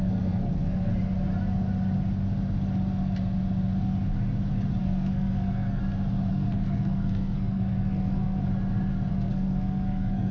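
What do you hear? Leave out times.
Tractor engine running steadily under load, driving a PTO-powered pull-type forage harvester as it chops standing corn: a constant, unbroken drone.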